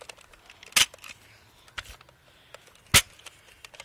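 A few sharp plastic clacks from a toy Nerf blaster being worked: one about a second in, another about two seconds later, and a quick run of clacks right at the end, over faint rustling.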